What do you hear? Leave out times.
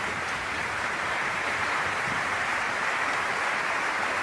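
Concert audience applauding.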